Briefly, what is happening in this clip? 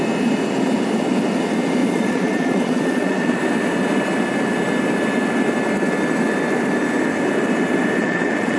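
Helicopter in flight heard from inside its cabin: a steady, loud din of engine and rotor with a thin, high, steady whine over it.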